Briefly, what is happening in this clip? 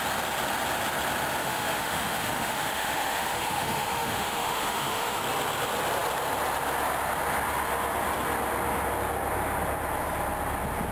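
Detroit Diesel 8V71 two-stroke V8 diesel in a 1972 Flxible New Look bus, idling steadily.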